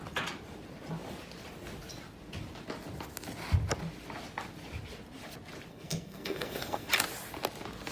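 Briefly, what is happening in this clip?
Pages of a spiral-bound sketchbook being flipped and handled: a dozen or so irregular paper rustles and brushes with a few soft knocks.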